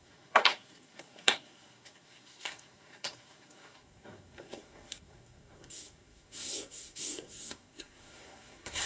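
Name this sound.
hacksaw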